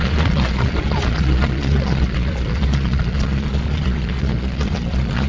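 Outdoor ambience of a football match in play: a steady low rumble with faint, distant shouts of players.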